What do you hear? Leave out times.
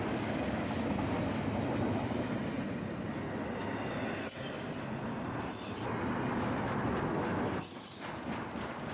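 Double-stack intermodal well cars rolling past close by: a steady rumble of steel wheels on rail, with clicks as wheels cross rail joints and short, repeated high-pitched wheel squeals.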